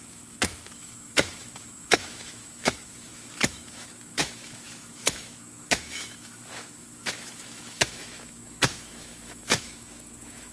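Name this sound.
machete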